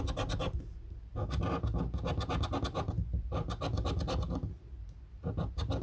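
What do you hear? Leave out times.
The scratch-off coating of a paper lottery scratch card being scraped away with a hand-held scratcher.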